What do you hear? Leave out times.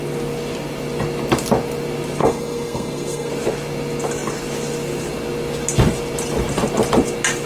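A metal spoon scraping and clinking against a stainless steel mixing bowl as pie filling is scraped out, mixed with the clicks of a hand-cranked can opener, in irregular clicks and scrapes over a steady low hum.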